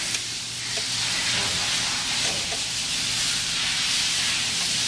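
Steady, loud rushing hiss with a low hum underneath: workshop background noise.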